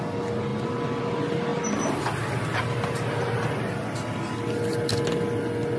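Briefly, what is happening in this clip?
Footsteps across pavement and up a metal grated staircase, with scattered sharp clicks and knocks. Underneath is a steady mechanical hum with a faint steady tone.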